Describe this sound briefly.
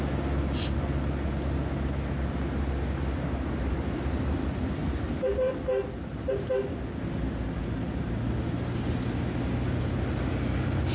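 Suzuki Carry's engine running steadily while driving, heard from inside the cab.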